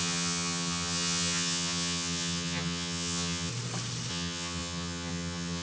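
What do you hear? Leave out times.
Shrimp sizzling in a hot frying pan while a wooden spoon stirs them, with a few light clicks of the spoon against the pan.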